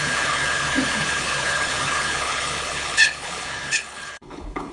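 Hair dryer blowing steadily with a steady whine, cutting off suddenly about four and a half seconds in. A brief high squeak, the loudest sound, comes just after three seconds. After the cut come quieter light knocks and clatter.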